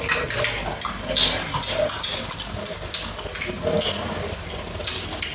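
Two people eating with chopsticks: chewing and smacking mouth sounds, with scattered light clicks of chopsticks against a china rice bowl and a metal bowl.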